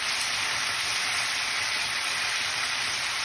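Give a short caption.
Flour-coated chicken pieces deep-frying in hot oil: a steady, even sizzle.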